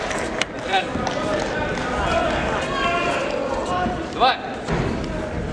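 Several people shouting and talking at once around a kickboxing ring, with a sharp knock under half a second in and a short rising shout about four seconds in.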